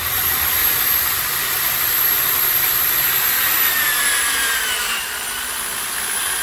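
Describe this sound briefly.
Bench drill press running and drilling a hole through a metal pulley held in a drill vise.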